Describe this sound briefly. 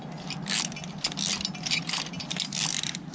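Spanner turning the nut of a sleeve-anchor bolt in rock, with the steel hanger and quickdraw carabiner clinking: a string of irregular sharp metallic clicks and jangles. The bolt spins in its hole instead of tightening.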